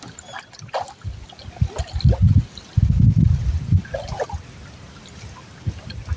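Water splashing and trickling in the shallows, with a run of heavy splashes between about two and four seconds in.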